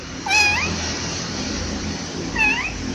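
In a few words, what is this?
kitten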